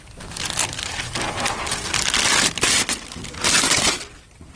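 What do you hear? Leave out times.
Wrapping paper being torn and crumpled by hand as it is stripped off a pickup truck's body, in irregular rushes with short pauses.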